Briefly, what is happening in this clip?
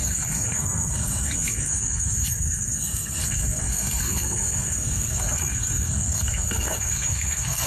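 Shallow muddy paddy water sloshing and trickling as a woven bamboo fish trap is lifted and set down in it.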